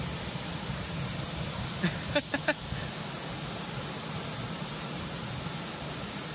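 Water pouring down the face of a wall fountain and splashing at its base: a steady rushing hiss.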